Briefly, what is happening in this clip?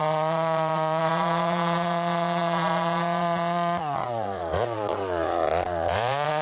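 Ported Husqvarna 266XP two-stroke chainsaw cutting through a log at full throttle.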